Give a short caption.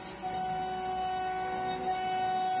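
CNC router spindle running with a steady high whine as its bit cuts through a wooden sheet.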